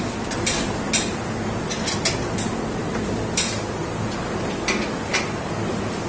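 Screwdriver and rack-mount screws clicking and tapping against the switch's metal bracket and the rack rail: about eight sharp metallic clicks at irregular intervals.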